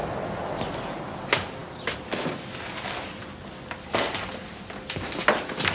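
Footsteps on a hard kitchen floor: a man walking away, heard as a series of short, irregular knocks and taps that begin a little under one and a half seconds in.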